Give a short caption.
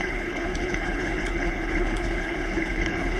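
Steady wind rumble and tyre-on-pavement noise picked up by a camera mounted on a moving bicycle.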